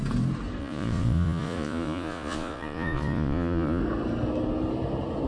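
Street traffic close by: car and motorcycle engines running, their pitch slowly rising and falling, over a steady rushing noise.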